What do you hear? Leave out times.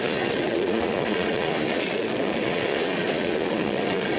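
A string of empty ethanol tank cars rolling past, their wheels making a steady loud rumble on the rails.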